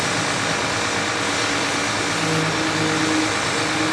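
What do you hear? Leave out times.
Heavy construction machinery engines running steadily, with a steady mechanical drone and noise.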